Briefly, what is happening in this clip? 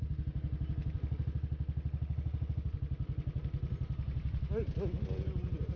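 Royal Enfield motorcycle engine running at low speed with an even pulsing beat, the bike rolling slowly.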